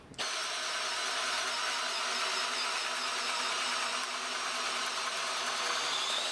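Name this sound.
cordless drill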